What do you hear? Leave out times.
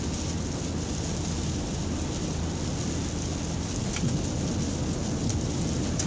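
Steady road noise from a car driving on a wet, slushy freeway: tyres hissing on the wet surface over a low engine and drivetrain hum, heard from inside the car.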